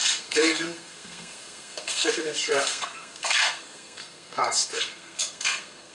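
Metal tongs scraping and clinking against a frying pan as pasta is tossed, in several short strokes with pauses between them, some with a brief ringing squeal.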